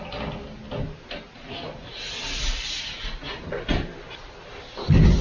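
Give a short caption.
Handling noises from a mirror frame being set over a wall mirror.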